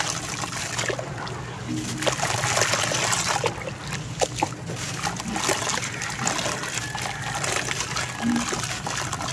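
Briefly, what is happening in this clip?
Wet sand and cement crumbling through hands and falling into a tub of muddy water, with repeated splashing and trickling.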